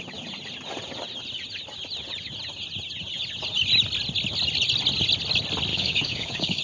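A crowded flock of young chicken chicks peeping continuously. Many high peeps overlap into one constant chatter, which grows louder about four seconds in.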